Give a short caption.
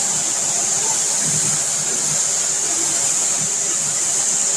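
Compressed-air spray gun hissing steadily as it sprays filler primer onto a car hood.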